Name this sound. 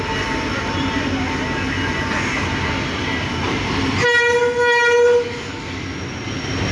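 train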